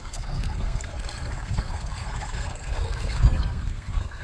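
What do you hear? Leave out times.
Water splashing and trickling as a satellite-dish fishing trap is dragged by its rope through shallow river water to the bank, over a steady low rumble.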